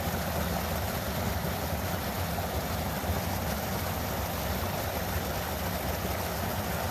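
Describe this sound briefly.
Small waterfall in a mountain creek, water pouring over a log into a pool with a steady, unbroken rush.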